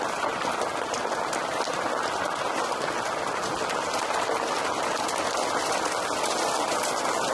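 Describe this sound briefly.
Car tyres rolling over a loose gravel road: a steady, dense crunching crackle of stones under the tyres, with scattered sharp ticks of pebbles.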